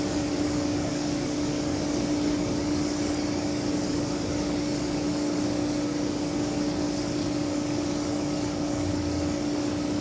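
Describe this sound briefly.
Interior running noise of an MTR Kwun Tong Line M-Train, heard from inside the carriage: a steady rumble and hiss with a constant hum.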